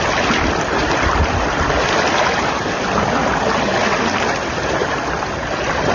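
Floodwater sloshing and splashing steadily as people wade knee-deep through it, pushing an inflatable rescue boat.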